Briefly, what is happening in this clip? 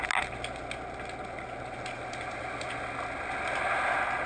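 Underwater sound picked up by a GoPro in its waterproof housing.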